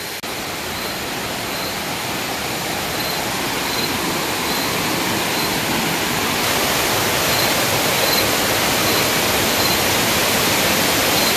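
Steady rushing noise of the Gadagada waterfall, a continuous fall of water that slowly grows louder.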